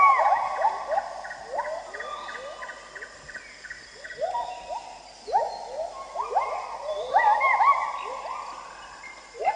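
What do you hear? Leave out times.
Background soundtrack of animal calls: many short hooting calls, most dropping in pitch, overlapping in irregular clusters, over a faint steady high whine.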